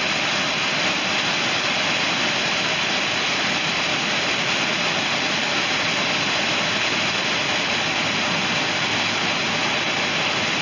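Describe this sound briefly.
Water pouring over a low concrete spillway dam and churning in the pool below it.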